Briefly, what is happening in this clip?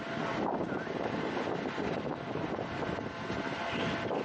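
Wind gusting over the microphone in rough, uneven buffets, over a steady drone of vehicle engines.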